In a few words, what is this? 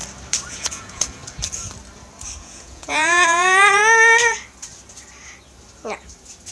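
voice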